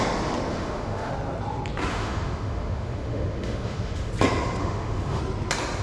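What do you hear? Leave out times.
Badminton rackets striking a shuttlecock in a doubles rally.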